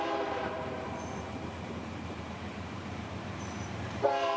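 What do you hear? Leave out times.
Air horn of a CSX GE ES40DC diesel locomotive blowing a series of long chord blasts, about eight in all, sounding for a road crossing. Under the blasts the train rumbles past with wheels clacking over the rail joints.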